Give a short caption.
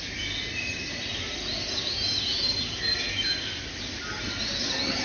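Small birds chirping and twittering on and off over steady outdoor background noise.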